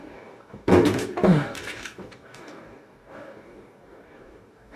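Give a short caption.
Rummaging and handling noise: boxes and objects being grabbed, shifted and set down in two hurried bursts.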